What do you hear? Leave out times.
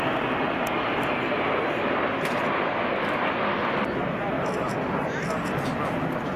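Military jet aircraft flying over in formation: a continuous jet roar.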